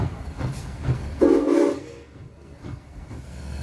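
Southern Railway 630, a 2-8-0 steam locomotive, chuffing in a steady beat as it runs in. About one and a half seconds in it gives one short blast on its steam whistle. Near the end a steady low hum takes over.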